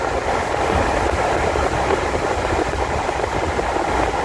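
Steady road noise of a moving car: tyres on pavement and wind, with a low rumble underneath.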